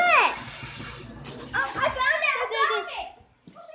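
Children's voices talking and calling out, in two bursts about a second apart, dying away near the end.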